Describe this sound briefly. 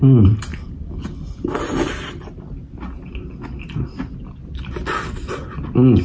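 Close-up chewing and wet mouth sounds of someone eating green-lipped mussels in butter sauce.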